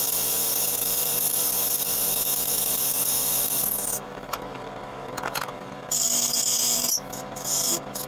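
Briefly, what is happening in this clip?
Monarch engine lathe running with a steady hum while a tool cuts a 1045 steel shaft on a long turning pass.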